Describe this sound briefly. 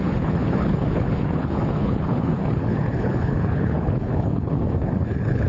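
Bashan Storm 250 motorcycle engine running hard at about 60 mph with a loud rush of road and wind noise.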